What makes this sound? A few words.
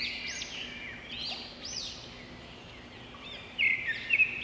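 bird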